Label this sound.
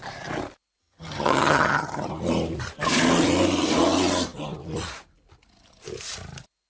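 bear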